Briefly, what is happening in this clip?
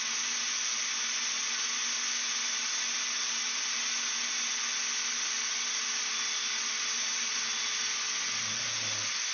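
Cordless drill boring a 3.5 mm pilot hole into the steel centre of a differential oil seal: two short blips of the trigger.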